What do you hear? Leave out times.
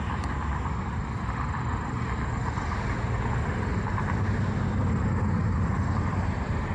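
Road traffic going by on a multi-lane road.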